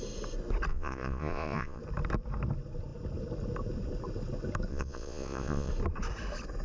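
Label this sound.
boat engine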